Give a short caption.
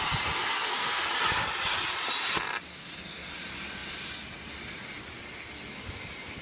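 Plasma torch of a portable CNC cutting machine cutting steel plate.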